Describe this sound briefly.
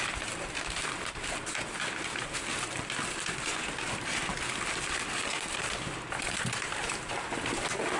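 Clear plastic wrap crinkling and cloth wrapping rustling in irregular bursts as hands strip them off a parcel box.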